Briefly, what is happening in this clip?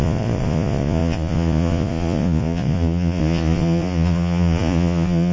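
A race car's engine heard from inside its stripped-out cabin, pulling hard and climbing in pitch as it accelerates. The pitch drops suddenly at gear changes and falls more slowly where the driver lifts off. A few sharp knocks come from the car along the way.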